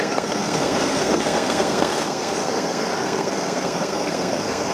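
Copper wire brush scrubbing back and forth over a steel bolt, a continuous scratchy rasp, working beeswax into the warm metal.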